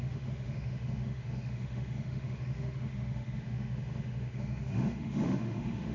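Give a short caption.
1990 Chevy C1500's 5.8-litre 355 V8 idling through headers and a Flowmaster 50 Series muffler with no catalytic converter.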